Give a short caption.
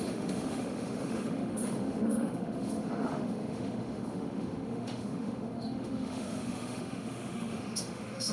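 Steady low rumble inside a limited express train's passenger car, slowly easing off.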